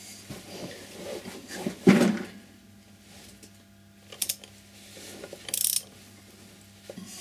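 Ratcheting spanner clicking in a few short bursts as it turns the pressing bolt of a motorcycle chain tool, flaring the rivet of the chain's connecting link; the loudest clatter of metal comes about two seconds in.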